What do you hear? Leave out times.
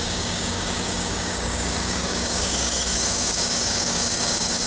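Compressed air hissing from a stopped NJ Transit commuter train, over a faint steady hum.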